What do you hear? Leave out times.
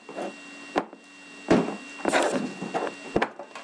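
Plastic shrink-wrap on a cardboard trading-card box being slit with a knife and torn off, with the box handled on a desk: irregular scratching, crinkling and sharp clicks throughout. A faint steady electrical hum and whine sits underneath.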